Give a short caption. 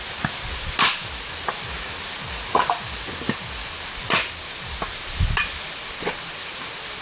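Machete striking husked coconuts to split them open.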